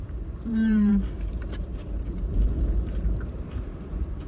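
A woman chewing a mouthful of food, with a short hummed "mmm" through closed lips about half a second in and faint chewing clicks. Under it, wind rumbles steadily against the car.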